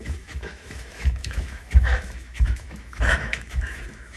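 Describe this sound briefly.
A person climbing stairs, breathing hard.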